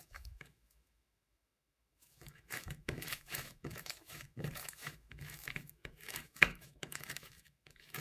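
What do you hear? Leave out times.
Hands squeezing and stretching clear slime packed with foam beads.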